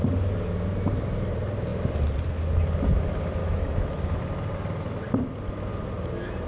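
Outdoor rooftop ambience: a steady low rumble with a few sharp clicks, the loudest about five seconds in.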